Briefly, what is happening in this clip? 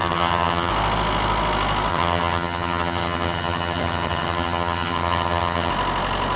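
Tractor engine running steadily under load.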